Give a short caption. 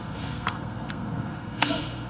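Scattered light clicks and taps of a plastic fuel pump hanger being handled and turned over in the hands.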